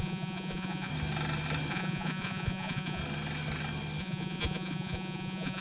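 Bench grinder with a belt linisher attachment running with a steady motor hum while a small steel key is held to the belt and ground to shape.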